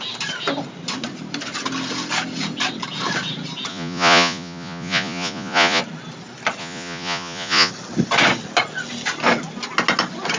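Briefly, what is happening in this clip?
Masonry work: steel trowels scraping and tapping wet mortar, and bricks being set down and knocked into place on wooden plank formwork.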